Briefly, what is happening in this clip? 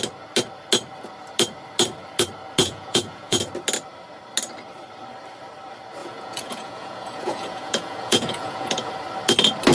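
Hand hammer striking glowing hot steel held in tongs on an anvil, forging a hammer head.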